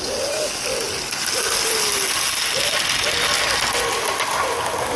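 A pigeon cooing over and over in short curved phrases, with a model train's wheels clicking over the rail joints as it passes close by in the middle.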